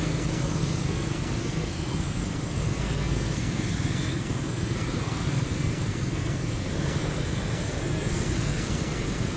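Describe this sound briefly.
Motorcycle engine running steadily at low speed in slow, congested traffic, mixed with the continuous low drone of the motorbikes and cars around it.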